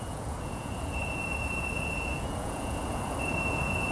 Soundscapes > Urban
1st of September 2025 evening part 2. Recorded by SONY ICD-UX512 Stereo dictaphone.